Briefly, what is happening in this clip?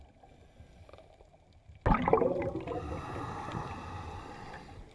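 Underwater breathing through a scuba regulator.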